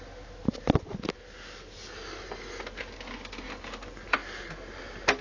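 Argos Value dehumidifier running with a steady hum and rush of air, the air noise swelling through the middle. Sharp knocks and clicks cut across it: a cluster about half a second in, then single ones near the end.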